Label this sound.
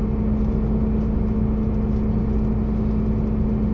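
bus engine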